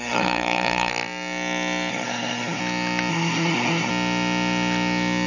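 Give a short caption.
Speaker of a breadboarded single-ended 6BQ5 (EL84) and 12AX7 tube amplifier giving out a distorted mains hum and buzz picked up by its open input wire.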